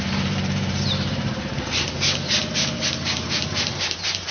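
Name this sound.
head massage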